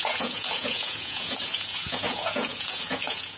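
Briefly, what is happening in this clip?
Tempering of mustard seeds, urad dal, cumin, dried red chillies and crushed garlic sizzling in hot sesame oil in a kadai, with many small crackles and pops, while a spatula stirs and scrapes the pan. The sizzle slowly dies down as the chillies finish browning.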